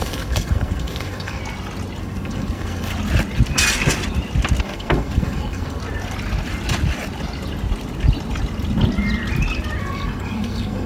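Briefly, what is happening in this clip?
Gloved hands working potting compost into small fibre pots: soft rustling and crumbling of soil.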